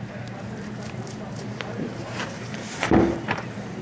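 Knife cutting and scraping meat away from a deer's leg bone, with scattered small clicks, and one sharp knock with a brief ring about three seconds in.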